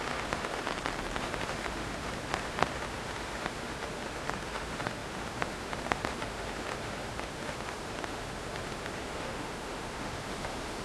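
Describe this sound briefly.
Steady rain falling on a canvas lavvu tent.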